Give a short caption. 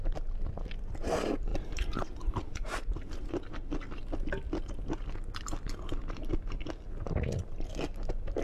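Close-miked biting and chewing of crunchy seafood: a dense, unbroken run of crackling crunches, with several louder bites scattered through.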